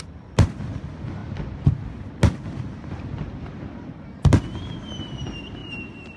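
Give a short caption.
Aerial firework shells bursting overhead.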